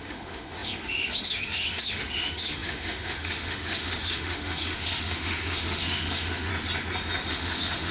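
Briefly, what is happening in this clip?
ALCO diesel locomotive hauling a BCNHL covered-wagon freight train on its approach, its deep engine rumble growing steadily louder as it nears.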